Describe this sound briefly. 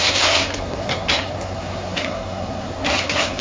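Squishing and crinkling in irregular bursts as feet in rubber flip-flops trample cream cakes on a plastic sheet.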